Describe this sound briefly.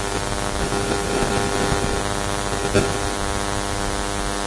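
Steady electrical mains hum with a dense stack of even overtones, buzzing on an open audio feed.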